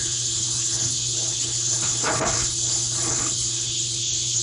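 Steady, high-pitched insect chorus hissing without a break, with a single sharp knock about two seconds in.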